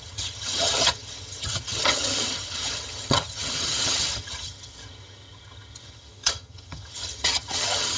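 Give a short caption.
A Lenovo IdeaPad laptop's plastic case being handled and turned over on a table: scattered sharp clicks and knocks, with rubbing and scraping between them.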